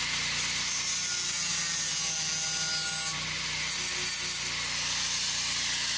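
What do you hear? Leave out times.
Angle grinder running continuously as it grinds down metal studs welded to the inside of a steel side panel.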